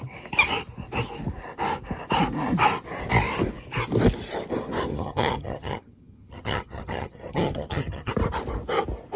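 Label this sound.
dog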